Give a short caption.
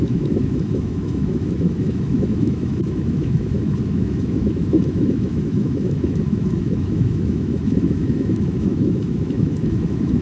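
Muffled underwater ambience: a steady, low rumbling wash of water noise with no distinct events.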